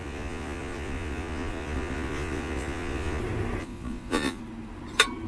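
An omelette frying in a pan on a stove, a steady soft sizzle for about four seconds. After it stops, two sharp clicks.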